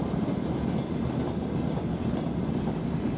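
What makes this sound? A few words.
freight train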